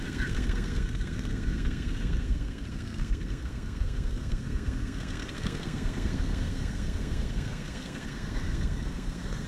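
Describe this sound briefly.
Single-cylinder diesel engines of two-wheel walking tractors chugging steadily, working under load as they pull loaded trailers through deep mud.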